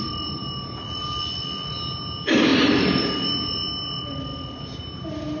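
An altar bell rung at the elevation during the consecration at Mass: a light strike at the start and a much louder one about two and a half seconds in, each ringing on and slowly fading.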